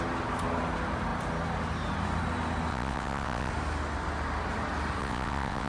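Car engine running steadily with road or traffic noise: a constant low hum with an even noisy wash over it.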